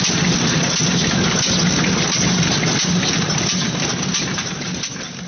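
Karui 4.5 hp kerosene stationary engine running slowly, firing in a steady beat about twice a second. The sound fades away near the end.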